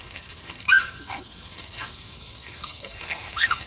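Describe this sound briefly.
A dog whining in short high-pitched cries.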